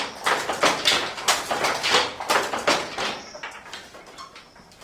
Bukoto, Kampala, Uganda - loom
room with men working on handlooms, recorded with a zoom h2, using 2channelsurround mode